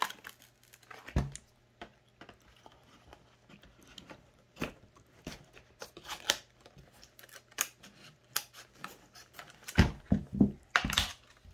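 A multi-tool's plastic blister pack being handled and opened: scattered crinkles, snaps and clicks of the stiff plastic and card, with a cluster of heavier knocks near the end.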